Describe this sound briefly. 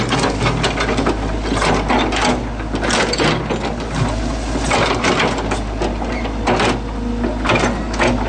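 Komatsu PC120-6 hydraulic excavator's diesel engine running steadily under work, with many irregular sharp cracks and knocks as its bucket pushes through brush and wooden stakes.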